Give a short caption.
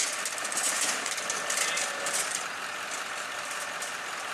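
Heavy truck engine idling steadily.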